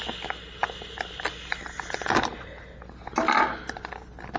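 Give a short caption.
Thin plastic wrapper of a toy surprise egg being torn and peeled off by hand.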